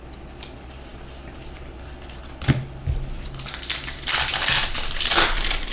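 Foil trading-card pack wrapper being torn open and crinkled by hand. After a quiet stretch with a single click about two and a half seconds in, the rustling tears come in a cluster from about four to five and a half seconds in.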